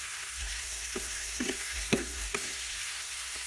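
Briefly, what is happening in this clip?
Metal spatula scraping and clinking against a steel wok during stir-frying, with hot oil sizzling under the strokes.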